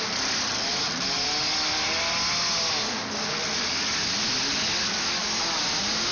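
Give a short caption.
Engines of several compact demolition derby cars revving at once, their pitches rising and falling and overlapping, over a loud steady hiss.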